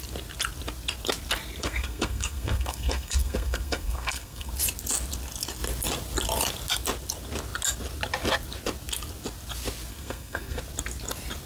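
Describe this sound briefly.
Close-miked chewing of a mouthful of rosé noodle tteokbokki: soft wet clicks and smacks throughout.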